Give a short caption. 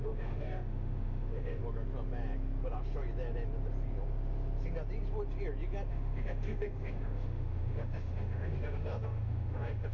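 Polaris Ranger XP 1000 UTV's twin-cylinder engine running steadily as the vehicle drives through tall grass, with muffled voices in the cab.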